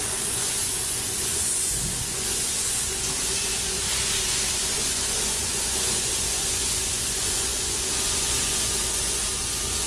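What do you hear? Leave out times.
Hempel IH-25 automatic copy-turning lathe running: a steady machine hum with a constant tone and one sharp click.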